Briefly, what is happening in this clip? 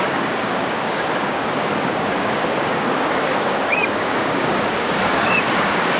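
Steady wash of ocean surf, with short, high whistled calls of Black Oystercatchers scattered through it, several coming in quick pairs.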